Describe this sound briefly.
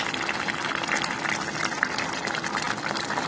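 Pot of beef picadillo stew simmering: a steady bubbling with many small pops.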